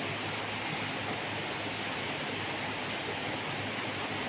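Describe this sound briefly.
Rainwater pouring in a thin stream from a spout onto bare ground, splashing steadily into a shallow puddle.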